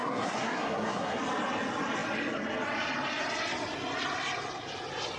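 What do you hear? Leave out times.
JetCat P-220RXi turbine of a 1:3.3 scale Fiat G91 model jet in flight, a steady jet rush and whine.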